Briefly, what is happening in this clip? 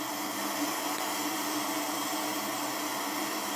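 Steady hiss of an LPG brazing torch flame heating a leaking copper U-bend on a window AC's evaporator coil for brazing, with a few sharp ticks.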